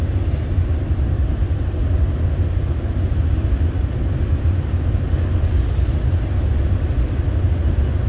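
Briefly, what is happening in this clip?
Steady low rumble of strong wind buffeting the microphone.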